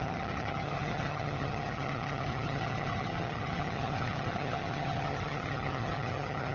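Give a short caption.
Swaraj tractor's diesel engine running steadily at an even pitch while it pulls a tine cultivator through the soil.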